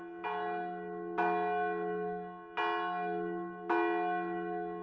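A single church bell tolling, struck four times about a second to a second and a half apart. Each strike rings on the same set of notes and fades before the next, and a fifth strike lands right at the end.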